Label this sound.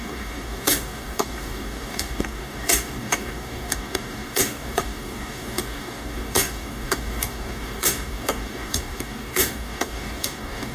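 camera shutter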